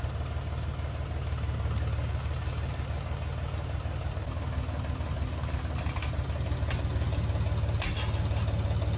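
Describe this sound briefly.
John Deere 5300 tractor's three-cylinder diesel engine running under load while it pulls shrubs out by the roots.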